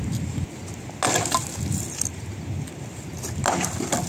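Axe chopping firewood: two sharp strikes into a dry log, about two and a half seconds apart.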